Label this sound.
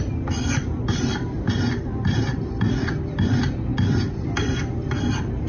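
knife sharpener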